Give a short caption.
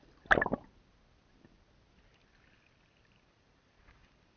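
Muffled water splashing and sloshing against the camera as it moves at and just under the surface.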